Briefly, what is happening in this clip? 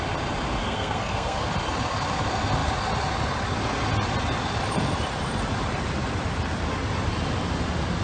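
City street traffic: a steady rumble of car and truck engines and tyres passing.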